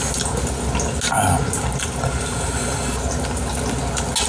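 Metal spoon clinking against a bowl of soupy jjamppong rice while eating: one click about a second in and a quick run of three or four clicks near the end.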